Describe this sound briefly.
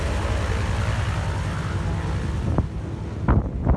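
An aircraft engine running steadily, loud and even.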